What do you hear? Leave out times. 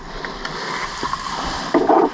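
Handling noise from a spring-loaded spike-launching self-defence device being picked up and readied for another shot: scraping and rubbing.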